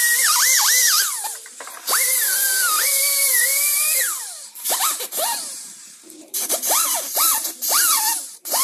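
Pneumatic wrench on an air hose working nuts at a car's wheel hub, run in bursts: two longer runs in the first four seconds, then a string of short trigger pulls, its whine rising and falling with each.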